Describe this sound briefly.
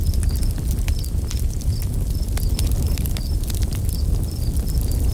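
Nature-sound ambience.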